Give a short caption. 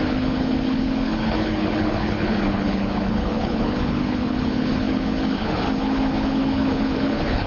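1987 Audi 4000S's engine under racing load, heard from inside the cabin, its revs climbing and dropping in steps through gear changes and braking, with wind and road noise throughout.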